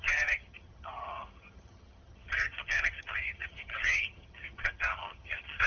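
A person speaking over a telephone line, with the thin, narrow sound of a phone call and a steady low hum underneath.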